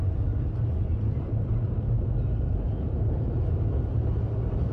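Wind buffeting a smartphone's microphone on the upper deck of a moving heritage double-decker tram, over the tram's running rumble: a steady low rumble with a hiss above it.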